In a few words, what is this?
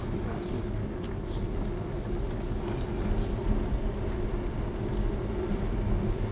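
bicycle bell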